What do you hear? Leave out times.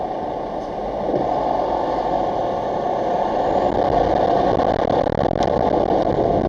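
A car's own engine and tyre noise heard inside the cabin through a dashcam microphone.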